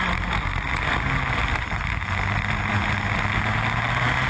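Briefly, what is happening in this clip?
Rotax Max 125cc two-stroke kart engine heard from on board the kart, its revs climbing and dropping again and again as it accelerates out of corners and backs off into the next.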